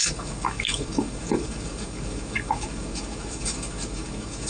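Close-miked chewing with the mouth closed: a brief loud mouth noise at the very start, then a few faint wet clicks and little else.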